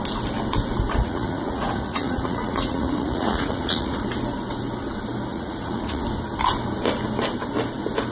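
A person eating noodles with chopsticks from a ceramic bowl: quiet chewing with a scattered handful of short sharp clicks and taps, each a second or more apart.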